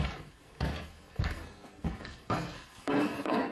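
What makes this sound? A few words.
food packaging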